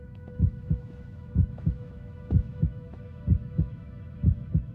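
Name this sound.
heartbeat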